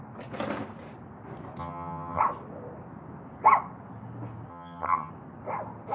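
A dog barking: five short barks from about two and a half seconds in, the last three closer together. A brief noise comes before them, about half a second in.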